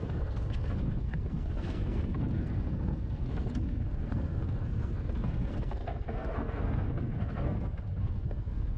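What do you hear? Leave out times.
Steady, loud low rumble of wind buffeting the camera microphone, with a few faint clicks and rattles scattered through it.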